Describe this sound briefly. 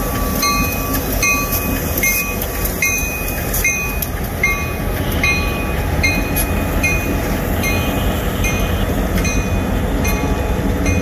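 Union Pacific diesel locomotives rumbling past at low speed and pulling freight cars.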